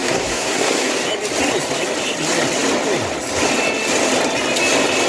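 Heavy rain pelting the roof and windows of a car, heard from inside the cabin: a dense, steady patter of countless small hits.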